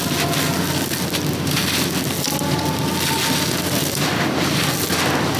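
Gritty concrete being crumbled by hand: a dense, continuous run of small crackles and crunches, with two sharper snaps about two and a half and four seconds in.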